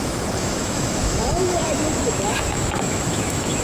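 Steady high-pitched drone of insects, with faint distant voices about one and a half seconds in and a few sharp clicks a little before three seconds in.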